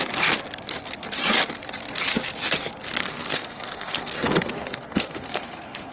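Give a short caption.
A taped cardboard box and its paper wrapping being torn open by hand: repeated ripping, crinkling and crumpling of paper and cardboard.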